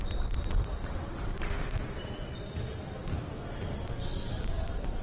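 Basketball game in a gym: the ball bouncing on the court, sneakers squeaking in short high chirps, and players calling out.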